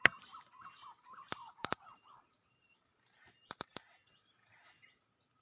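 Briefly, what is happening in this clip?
Birds chirping over a steady high insect buzz, broken by several sharp clicks.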